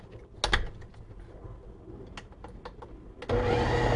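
A few light knocks, then about three and a half seconds in a countertop blender's motor starts up and runs steadily with a low hum. It is blending a thick chum of fish pieces, bread and oats.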